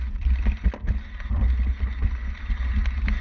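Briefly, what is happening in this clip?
Heavy wind rumble on the microphone with the tyre noise of a bicycle moving fast, rough and choppy on the dirt track.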